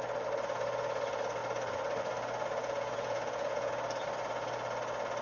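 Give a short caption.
Home-movie cine projector running: a steady motor whirr with the fast, even clatter of the film-advance mechanism.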